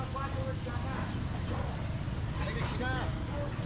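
Street-market hubbub: people's voices talking in bursts, with no one voice standing out, over a steady low rumble of traffic.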